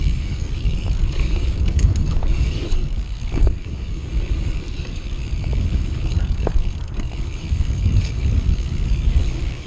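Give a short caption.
Bicycle ridden fast down a dirt trail: tyres crunching and hissing over the dirt, with sharp clicks and rattles from the bike as it hits bumps, under a heavy low rumble of wind on the camera's microphone.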